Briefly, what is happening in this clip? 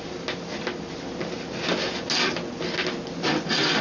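Handling clatter of a metal ATX computer power supply on a wooden table as its mains cord is fitted into the socket: scattered knocks and clicks with rubbing in between.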